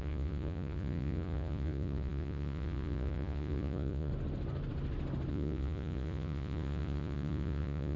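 Helicopter cabin noise in flight: the steady drone of engine and rotors, with a strong low hum and a rapid, even rotor beat.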